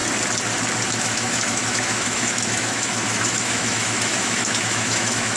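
Steady rain falling, an even hiss with scattered ticks of individual drops, over a faint steady low hum.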